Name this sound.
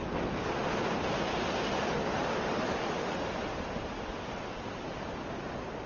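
ocean waves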